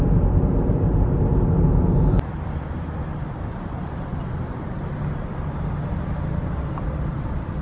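Car driving at road speed, heard from inside the cabin: steady low road and engine noise. About two and a half seconds in it cuts off suddenly to quieter, steady outdoor background noise.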